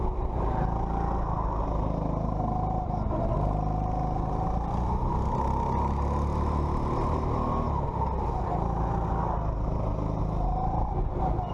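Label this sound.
go-kart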